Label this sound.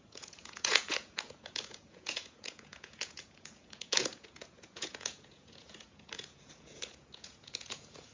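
foil wrapper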